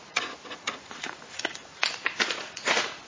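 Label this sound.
plastic bag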